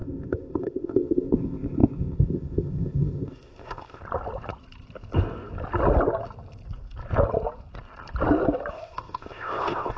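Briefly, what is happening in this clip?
Water rushing and gurgling around an underwater action camera.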